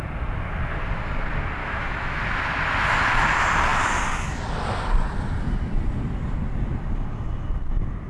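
Lockheed ER-2's single General Electric F118 turbofan running at low taxi power as the aircraft rolls slowly along the runway. A jet rush swells about three seconds in and fades by about five seconds, over a steady deep rumble.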